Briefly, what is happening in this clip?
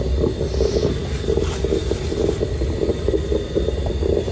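Alessi Pulcina stovetop moka pot on a gas burner, gurgling and bubbling steadily as the boiling water is forced up through the coffee grounds into the top chamber. The bubbling means the brew is still under way; it ends when all the water has passed through.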